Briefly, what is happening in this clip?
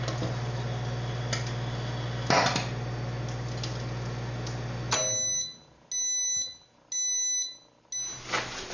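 Microwave oven running on a heating cycle with two eggs inside, a steady electrical hum.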